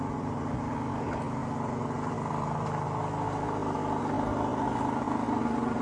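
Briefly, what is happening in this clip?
Road traffic noise: a steady vehicle engine hum.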